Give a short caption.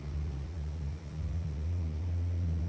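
Three coupled Alstom Coradia LINT 54 diesel multiple units pulling away from a station under power. Their diesel engines give a heavy low drone.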